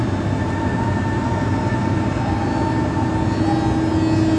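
EP20 electric locomotive starting to pull out with a passenger train: a steady running noise with several held whining tones, a low one growing stronger about three and a half seconds in.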